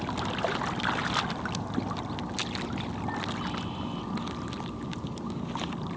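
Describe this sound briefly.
Shallow water splashing and sloshing as a person in waders wades and drags an inflatable kayak along the shore.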